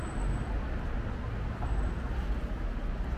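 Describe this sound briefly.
City street traffic: a steady rumble of cars and other vehicles passing along a busy boulevard.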